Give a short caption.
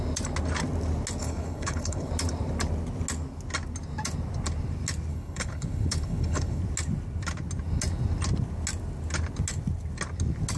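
A Hi-Lift style farm jack clicking and clacking as its handle is worked to lift a heavy timber beam, with its chain rattling.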